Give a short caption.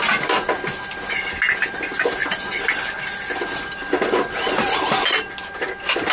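Metal screws and sheet-metal parts clinking and clattering as they are handled, a quick series of sharp clicks.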